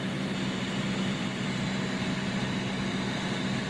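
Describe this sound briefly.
Cabin noise of a light propeller airplane in cruise flight: the engine and propeller drone steadily and unchanging, heard from inside the cabin.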